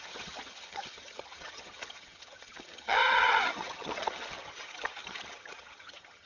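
Emperor penguin giving one loud, pitched call lasting just over half a second, about halfway through, with a slight rise and fall in pitch. Faint scattered clicks and splashes of birds moving at the water's edge around it.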